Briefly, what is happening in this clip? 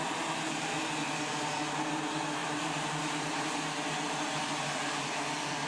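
A pack of racing karts' small two-stroke Raket engines buzzing at high revs as they race past. Several engine pitches overlap and drift up and down without a break.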